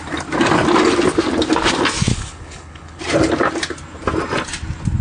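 Handling noise in three bursts of rustling and scraping with light clicks, from hands working around the axle's inner CV joint and the camera being moved about.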